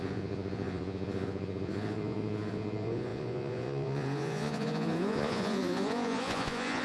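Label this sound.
race car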